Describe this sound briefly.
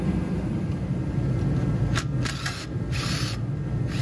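A steady low hum runs throughout.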